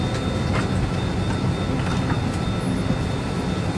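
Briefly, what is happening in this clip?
Steady low rumble and hum of an Airbus A320 cabin's air-conditioning while the aircraft is parked for boarding, with faint steady whining tones.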